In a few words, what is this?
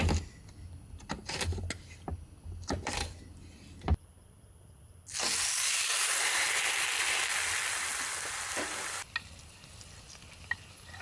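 frying food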